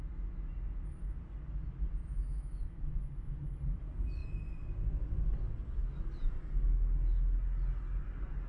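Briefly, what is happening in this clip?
Steady low rumble of a car driving through city traffic: road and engine noise.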